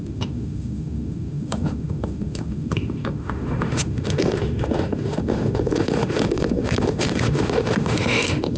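Hard plastic animal figurines clicking and scraping against each other and rubbing on carpet in quick, irregular taps. The taps grow busier and louder from about three and a half seconds in, as the figures are shaken together in a mock feeding.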